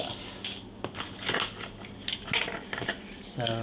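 Hands handling a stack of scrapbook paper pads and small ribbon spools on a wooden table: a few sharp taps and paper rustles, spaced irregularly.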